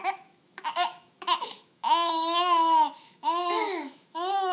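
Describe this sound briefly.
A baby giggling and squealing with laughter in a run of short bursts and a few longer, held squeals.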